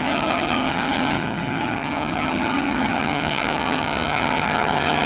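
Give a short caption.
A Honda Civic and a Chevrolet Camaro drag car launching off the line together and accelerating hard down the strip, their engines revving up in repeated rising sweeps through the gears.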